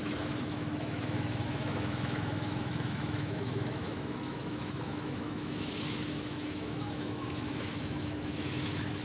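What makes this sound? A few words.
insects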